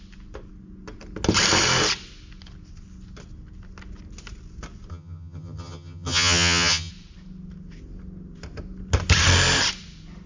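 Cordless drill-driver spinning out small screws from a circuit board's aluminum mounting plate: three short runs of the motor, each well under a second, about 1.5, 6.2 and 9.2 seconds in, with faint handling clinks between them.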